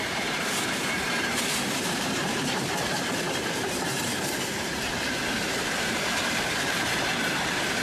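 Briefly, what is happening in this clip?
Coal freight train rolling past at speed: a steady rumble of wagons with the clickety-clack of wheels over rail joints.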